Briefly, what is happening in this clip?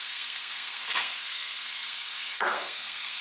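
Diced bacon frying in a cast-iron skillet: a steady sizzle.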